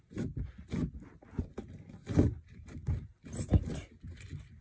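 Hands kneading and squishing a thick, non-sticky glue slime made from clear and white glue, giving irregular wet squelches and slaps. Two louder slaps come about two and a half and nearly four seconds in.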